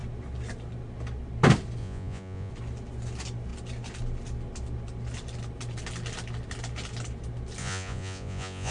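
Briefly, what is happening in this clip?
Hands handling a trading-card box and crinkling a foil pack wrapper.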